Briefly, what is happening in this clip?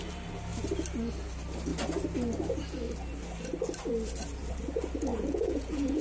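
Domestic pigeons cooing over and over, low and rolling.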